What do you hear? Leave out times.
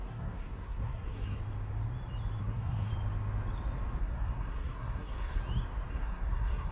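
Steady low drone of The Ghan's diesel locomotives approaching but not yet passing, with birds chirping over it throughout.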